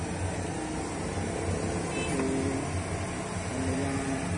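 Steady low rumbling noise with no clear events, and faint short pitched tones about halfway through and again near the end.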